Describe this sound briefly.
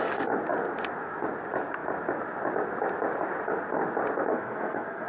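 Distant aerial fireworks bursting.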